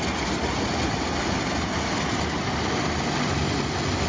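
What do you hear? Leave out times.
Ceccato Aries rollover car wash in its brush pass: large nylon brushes spinning against a car's bodywork as water sprays, over the steady hum of the gantry's motors.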